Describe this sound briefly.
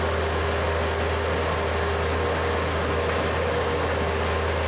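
Bobcat S220 skid-steer loader's diesel engine running steadily while it works, with a higher whine that wavers in pitch a few times.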